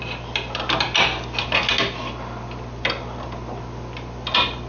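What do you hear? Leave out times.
Irregular clicks and clacks as a magnetic embroidery hoop's metal mounting brackets are slid onto and seated in an embroidery machine's carriage, with the shirt fabric being handled.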